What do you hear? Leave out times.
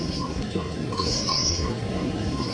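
A bird chirping repeatedly in woodland ambience.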